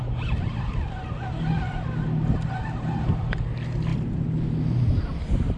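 Steady low engine drone with a few even tones, like a motor running at constant speed, with a single sharp click about three seconds in.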